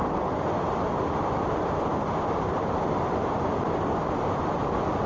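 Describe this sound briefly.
Steady rush of water from small waterfalls and cascades on a mountain stream.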